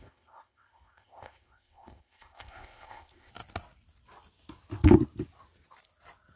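Cucumber plants rustling and crackling as a hand works among the leaves and stems to pick. There is a sharper crackle about three seconds in and a loud dull bump about four and a half seconds in.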